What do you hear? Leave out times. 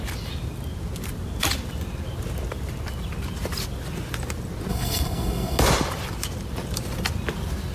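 Splitting axe chopping into black locust firewood on a chopping block.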